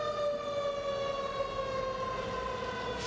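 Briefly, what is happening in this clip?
A fire engine's motor rumbles as the rig pulls away.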